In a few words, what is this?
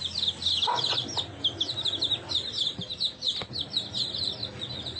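chicken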